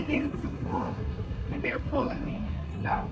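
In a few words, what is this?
vehicle engine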